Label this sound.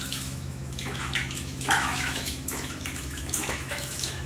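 water splashing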